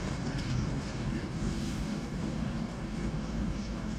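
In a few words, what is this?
diesel locomotive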